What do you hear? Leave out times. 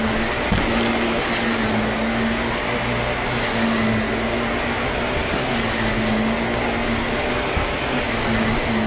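Shark upright vacuum cleaner running steadily on a carpet mat, its motor hum wavering up and down in pitch as it is pushed back and forth. A few sharp clicks come through.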